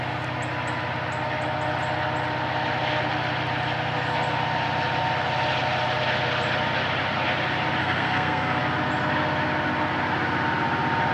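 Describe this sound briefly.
A lone EMD SD40-2 diesel locomotive's two-stroke engine working hard as it pulls a train uphill, a steady drone with a held whine that grows louder as it approaches.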